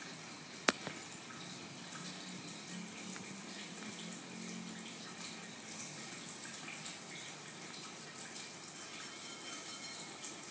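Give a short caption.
Steady splashing and bubbling of water running through a saltwater aquarium's filter.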